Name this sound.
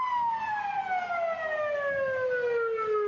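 siren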